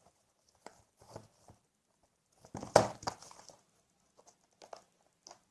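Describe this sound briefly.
Clear butterfly-shaped plastic case being handled, its snap clasps worked: a few scattered hard plastic clicks and knocks with rustling between.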